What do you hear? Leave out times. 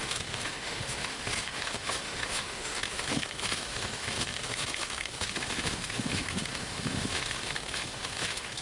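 Mountain bike riding over a rough dirt track: a steady rush of tyre noise on the dirt and gravel, with constant rattling and knocking from the bike and its handlebar camera mount over the bumps.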